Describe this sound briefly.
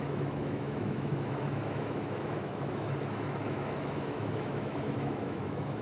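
Sportfishing boat running fast through an inlet: a steady low engine hum under the rushing spray of its hull and wake.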